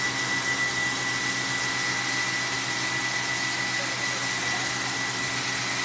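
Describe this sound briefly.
Steady loud drone of an airport fire truck's engine and water pump at work, with a constant high-pitched whine over it.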